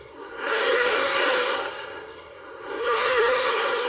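Steam locomotive whistle sounding two long blasts, each about a second and a half, over a loud hiss of escaping steam.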